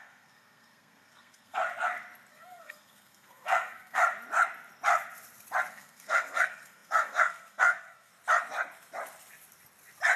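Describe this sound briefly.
A dog barking repeatedly in short, sharp barks as dogs chase each other in play.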